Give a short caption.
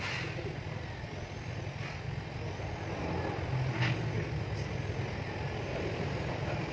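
Steady low background rumble, with a few faint clicks from small metal alternator parts, the regulator and brush holder, being handled.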